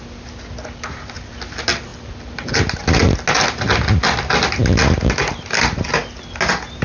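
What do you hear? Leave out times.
Cat clawing at a scratching board.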